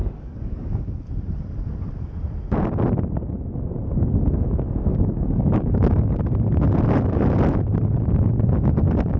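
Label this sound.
wind noise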